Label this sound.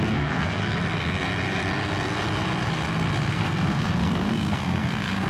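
motorcycle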